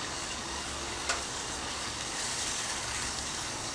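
Ginger, garlic and onion paste with pandan leaves sizzling steadily in margarine and oil in a clay pot over a gas flame as it is stirred with a spatula, with one light click a little over a second in.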